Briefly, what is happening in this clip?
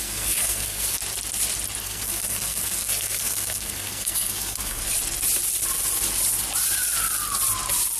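Hands kneading flour into a soft cookie dough in a plastic bowl.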